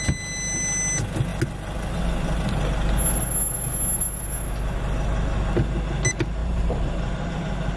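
Aftermarket parking-sensor buzzer giving one continuous high tone, its zero-distance danger warning, until it cuts off about a second in. Under it the Nissan Navara pickup's engine runs steadily, a little louder for a few seconds after the tone stops, with a few light clicks.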